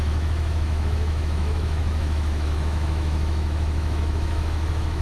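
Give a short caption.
Tata 3118 truck's diesel engine running with a steady low drone, heard from inside the cab while driving.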